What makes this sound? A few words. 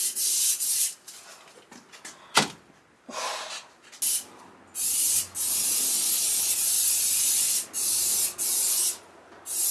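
spray paint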